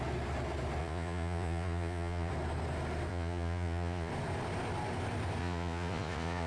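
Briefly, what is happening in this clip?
Diesel engine of a MARC MP36PH-3C commuter locomotive running close by, a deep steady drone.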